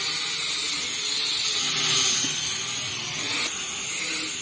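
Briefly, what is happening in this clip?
Toy mini quadcopter's small motors and propellers whirring in flight, a high whine over a steady hiss that wavers up and down as the throttle changes.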